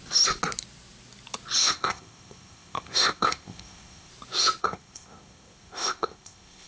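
Whispered "sksk" ASMR trigger sounds made with the mouth right against a binaural microphone: five short paired hisses, one pair about every second and a half, with small wet mouth clicks.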